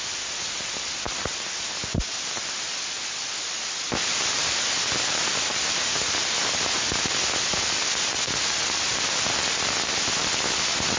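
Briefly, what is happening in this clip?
Hiss and scattered clicks and pops from the soundtrack of blank, dust-flecked film leader running out.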